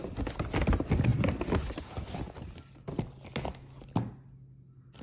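Paper gift bag rustling and crinkling as a hand rummages inside and pulls out a boxed watch, with a few light knocks of the box against the bag; it goes quiet near the end.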